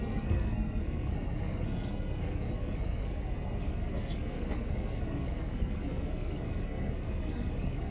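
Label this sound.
bus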